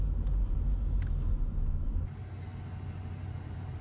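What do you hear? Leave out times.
Low, steady rumble of a Honda Vezel Hybrid driving slowly, heard inside the cabin.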